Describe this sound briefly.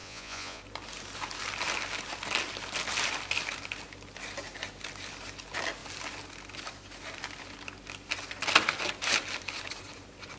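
Plastic bubble wrap crinkling and rustling irregularly as a ferret burrows and wriggles in it inside a cardboard box.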